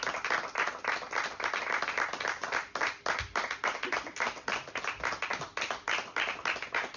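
A small theatre audience applauding steadily, with many individual hand claps heard distinctly.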